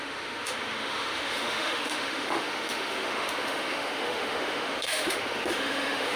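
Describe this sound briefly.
Hand tools clicking and knocking on a wooden workbench while a motorcycle seat cover is trimmed and fitted.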